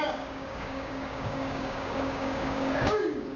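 A glove strike landing hard on a leather Thai pad about two and a half seconds in, followed by a short falling vocal call. A short vocal call comes at the start, over a steady low hum.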